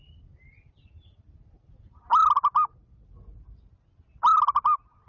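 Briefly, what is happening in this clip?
Barred dove (zebra dove, bato-bato) cooing.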